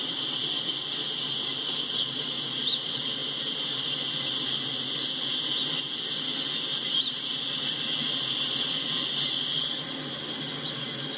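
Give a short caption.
Autorack freight cars rolling past on steel wheels with a steady rumble and a continuous high-pitched metallic squeal from the wheels on the rails.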